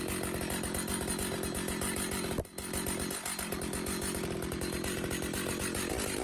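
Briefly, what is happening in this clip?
Gasoline chainsaw cutting through a large log.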